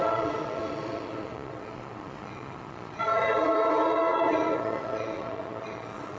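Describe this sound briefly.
Nathan K5LA five-chime horn on a New Jersey Transit Comet V cab car, sounded in two long blasts as the train approaches.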